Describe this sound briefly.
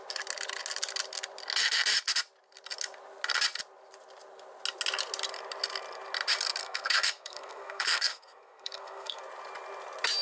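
Spanners working the suspension arm's upper nuts and bolts: irregular bursts of metallic clicking and scraping as the nuts are undone, over a faint steady hum.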